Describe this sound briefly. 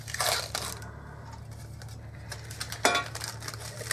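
Blue protective plastic film being peeled off sheet-metal grain-mill hopper parts, crinkling and tearing in irregular bursts.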